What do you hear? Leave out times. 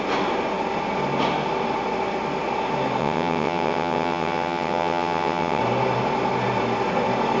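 Steady hum of workshop machinery.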